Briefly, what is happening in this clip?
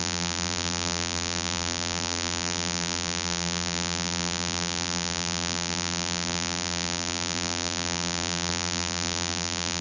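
Steady hiss with a faint low hum under it: the background noise of an old analogue video recording, with nothing else heard.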